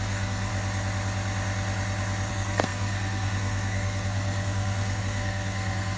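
Nebulizer's compressor running with a steady hum, delivering medicine mist into the box. A single brief click about two and a half seconds in.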